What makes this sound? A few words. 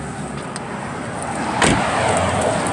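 car door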